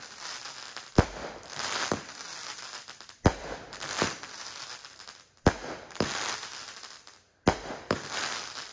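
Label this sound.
fireworks cake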